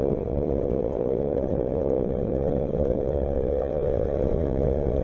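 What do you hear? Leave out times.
Motocross bike engine running at fairly steady revs, its pitch wavering up and down a little, over a low rumble.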